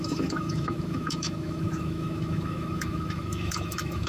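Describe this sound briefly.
A steady low engine hum with a faint high whine over it, and scattered small clicks and taps.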